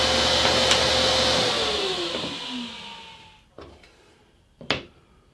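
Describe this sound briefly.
Table saw running steadily.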